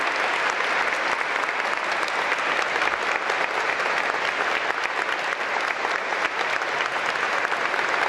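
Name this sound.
audience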